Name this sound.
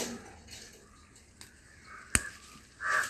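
crow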